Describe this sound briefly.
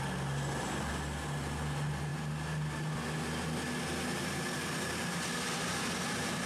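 CrossCountry Class 220 Voyager diesel multiple unit running at the platform, its underfloor diesel engines giving a steady drone.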